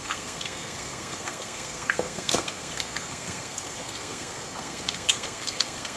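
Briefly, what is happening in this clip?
European badger eating chips off a plastic tray at close range: irregular chewing clicks and crunches, some sharper than others, over a steady hiss.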